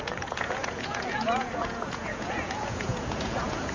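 Overlapping voices of football players and spectators calling out at once, with no single voice standing out, and scattered sharp clicks.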